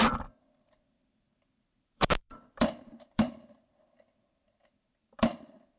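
Shotguns firing at ducks overhead in a ragged volley: a quick burst of several loud shots at the start, then a close pair about two seconds in, single shots about three and three and a half seconds in, and one last shot near five and a half seconds.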